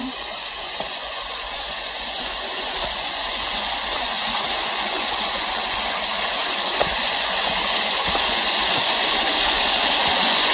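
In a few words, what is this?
stream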